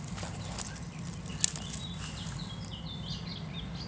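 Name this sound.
bird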